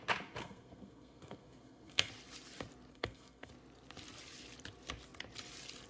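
Silicone spatula stirring raw shrimp in a wet spice marinade in a plastic bowl: irregular wet squishes and scrapes, with a few sharper knocks, the loudest about two seconds in.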